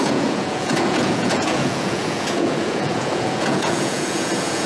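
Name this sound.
factory machine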